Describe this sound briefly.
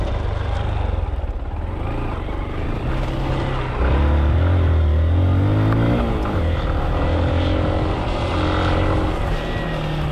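Vehicle engine running continuously, its pitch rising and falling repeatedly as it speeds up and slows down.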